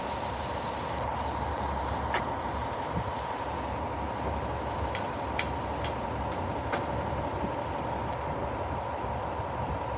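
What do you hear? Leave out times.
Fire engine idling in the firehouse bay: a steady rumble with a constant high tone over it, and a few short clicks and knocks.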